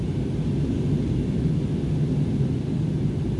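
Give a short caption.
Jet airliner cabin noise in flight: a steady, loud, low rumble of the engines and the airflow, heard inside the cabin.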